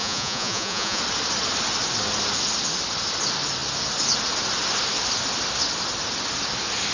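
Typhoon wind and heavy rain: a steady rush of rain and gusting wind through trees, cutting off abruptly just before the end.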